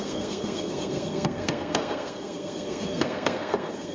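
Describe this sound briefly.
Forging a hot steel knife blank: rapid, repeated hammer blows on the anvil.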